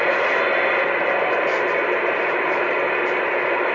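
Steady rushing static from an 11-meter radio's speaker tuned to 27.285 MHz AM, band noise heard between transmissions, with a faint click at its start.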